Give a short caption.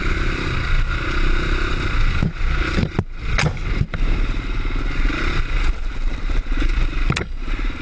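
Off-road dirt bike engine running under the rider, its pitch rising and falling with the throttle over a rocky trail, with a steady low rumble and scraping, clattering noise from the ride.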